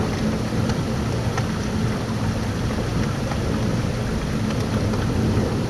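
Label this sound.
thunder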